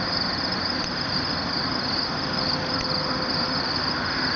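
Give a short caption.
Outdoor field ambience.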